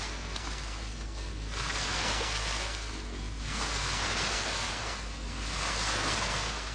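Water rushing and splashing along a sailboat's bow, surging up every couple of seconds as the boat rides through a swell, over a steady low drone and wind on the microphone.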